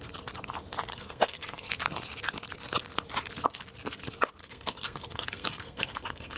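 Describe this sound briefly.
A corgi chewing and crunching its food, with many quick, irregular crunches and bites.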